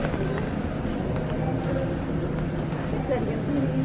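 Shopping cart rolling and rattling over a store floor, under indistinct voices and a steady low hum.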